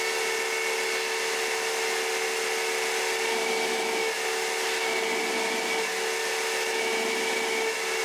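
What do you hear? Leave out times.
Belt grinder running with metal pressed against the belt: a steady grinding noise.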